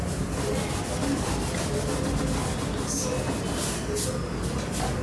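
Cloth duster rubbing over a whiteboard, wiping off marker writing.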